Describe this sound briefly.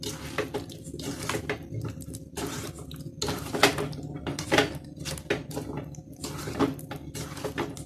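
A hand squishing and mixing yogurt-soaked rice in a stainless steel bowl: irregular wet squelches and light clicks of fingers against the bowl, over a faint steady hum.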